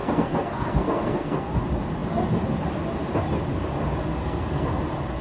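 Tram running along its rails: a steady low rumble of wheels on track, with a few short knocks.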